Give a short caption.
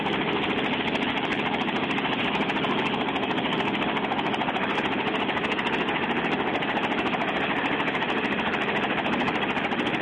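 Small helicopter's engine and two-bladed main rotor running loudly and steadily on the ground.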